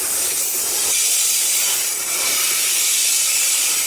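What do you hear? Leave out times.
Long train of loaded coal wagons rolling slowly round a curve, steel wheels squealing and grinding against the rails in a steady, high screech.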